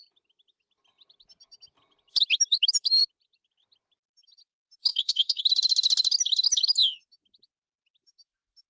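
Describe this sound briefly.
European goldfinch singing.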